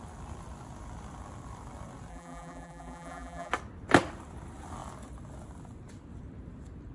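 Skateboard trick: the tail pops with a sharp click, then about half a second later the board slaps down on the pavement with a much louder clack, over steady background noise.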